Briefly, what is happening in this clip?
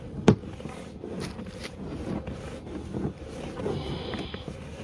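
Sewer inspection camera's push cable being pulled back out through a cleanout.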